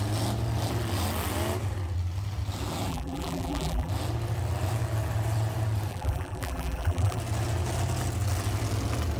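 Demolition derby cars' engines running and revving, several at once, loud and continuous with pitch rising and falling.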